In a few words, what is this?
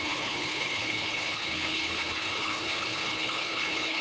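blender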